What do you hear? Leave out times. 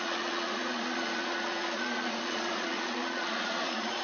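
Handheld petrol leaf blower-vacuum running steadily in vacuum mode, sucking stinging insects from a nest under the eave into its collection bag. Its pitch dips slightly a few times.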